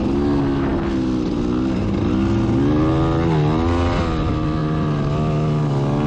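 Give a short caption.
Dirt bike engine running under load.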